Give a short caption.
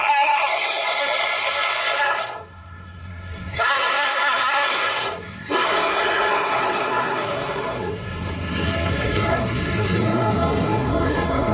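Diesel freight locomotive sounding its horn in a series of long blasts, about seven.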